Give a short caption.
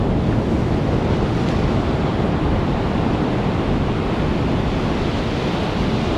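Rough ocean surf breaking and washing against a rocky shore, a steady rushing noise, with wind buffeting the microphone.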